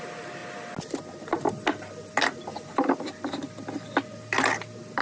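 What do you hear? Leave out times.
Wooden pieces and a metal bar clamp being handled on a wooden workbench.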